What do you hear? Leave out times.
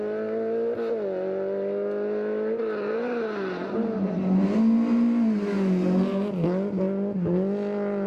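Peugeot 205 rally car's engine revving hard, its pitch climbing and dropping again and again with gear changes and lifts through corners.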